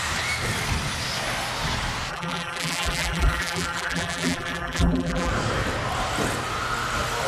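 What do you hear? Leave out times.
Several 1/10-scale 4WD electric RC buggies racing. The motors whine, rising and falling as the cars speed up and slow down, over a clatter of tyres and chassis on the track.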